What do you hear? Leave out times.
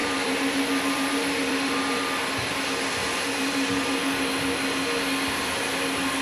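Jet engines of a Boeing 767-300 airliner on final approach and touchdown: a steady rush with a constant whining hum that grows slightly louder as the aircraft comes closer.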